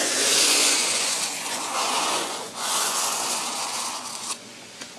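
Fingertips rubbing and scratching across a sheet of textured, printed paper in two long dry strokes, the first broken off about two and a half seconds in. The scratching dies down to a faint rustle about four and a half seconds in.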